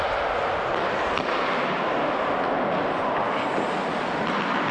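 Ice-skate blades gliding and scraping on rink ice, a steady hiss heard up close from the skater's helmet, with a single faint click about one and a half seconds in.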